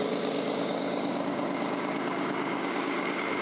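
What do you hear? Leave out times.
Radio-controlled scale dump truck running, with a steady diesel-like engine drone made of several pitched layers.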